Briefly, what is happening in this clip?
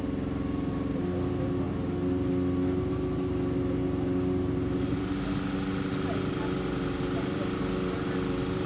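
An engine running steadily at a constant pitch, its sound changing a few times along the way.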